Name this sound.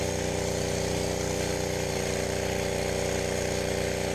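fire truck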